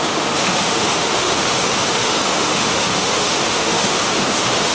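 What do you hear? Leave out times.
Steady rain sound, an even hiss with many fine drop ticks and no rise or fall in level, used as the masking track of a subliminal recording.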